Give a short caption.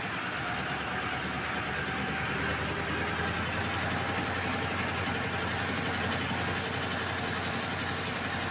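Farm tractor's diesel engine running steadily as the tractor drives along, heard from the driver's seat.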